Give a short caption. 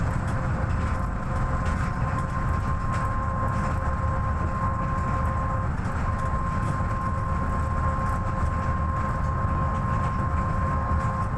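Inside a moving MAN NL263 city bus.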